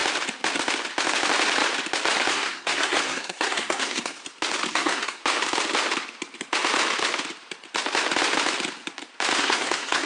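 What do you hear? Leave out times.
Fox Fireworks Beast Candle, a 666-shot Roman candle, firing shot after shot in rapid succession: a dense, continuous popping and crackling broken by a few short lulls.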